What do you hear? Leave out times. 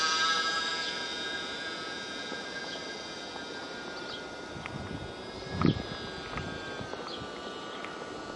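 Small brushless electric motor and propeller of a UMX J-3 Cub radio-controlled plane whining in flight.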